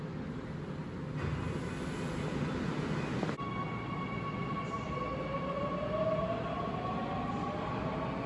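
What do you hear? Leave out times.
Seoul Metro Line 9 electric train pulling out of the station over a steady rumble.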